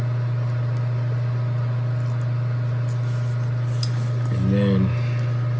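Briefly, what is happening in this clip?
Electric space heater running with a steady low hum.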